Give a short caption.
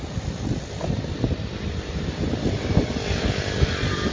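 Gusty wind rumbling on the microphone.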